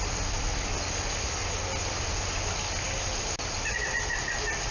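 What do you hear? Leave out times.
Steady outdoor background noise with a low rumble.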